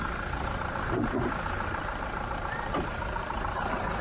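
Maruti Suzuki Ertiga CNG's four-cylinder engine idling steadily under the open bonnet, a low, even hum. A single sharp click comes near the end.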